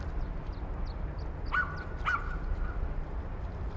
Las Palmas, Gran Canaria, morning soundscape